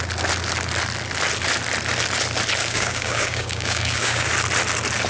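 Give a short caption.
Dry leaf litter and soil rustling and crunching as a hole is dug out by hand, a dense irregular crackle with no pauses.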